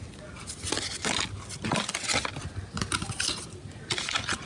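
Pokémon trading cards being rearranged in the hands: a string of short papery scrapes and rustles at an irregular pace.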